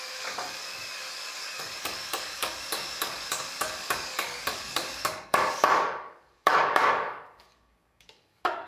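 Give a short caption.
Ball-peen hammer driving a nail into a wooden wagon reach.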